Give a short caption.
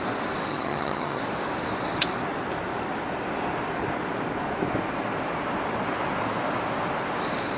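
Steady rushing noise inside a car cabin.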